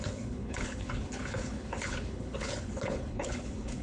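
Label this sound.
spoon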